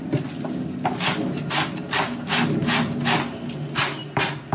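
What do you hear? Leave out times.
Cleaver chopping lemongrass and herbs on a chopping board over a wooden block.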